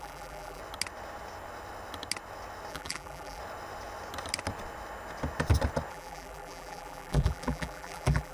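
A few single mouse clicks spaced a second or so apart, then from about five seconds in a run of computer keyboard keystrokes typing an IP address, in quick clusters.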